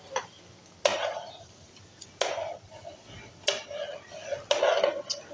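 A slotted spoon stirring ghee in a frying pan, knocking sharply against the pan about five times, each knock ringing briefly. Under it, the gulab jamun balls sizzle faintly as they fry in the ghee.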